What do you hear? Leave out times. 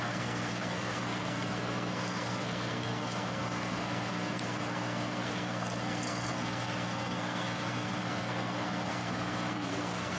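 A steady low mechanical hum with a constant drone, over a wash of outdoor background noise.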